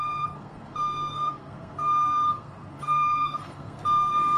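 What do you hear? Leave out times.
Fire engine (2019 Rosenbauer Commander pumper) backing up.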